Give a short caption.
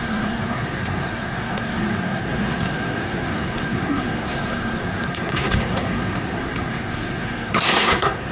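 Small clicks and scrapes of a metal spudger and hands working at a glued-in smartphone battery.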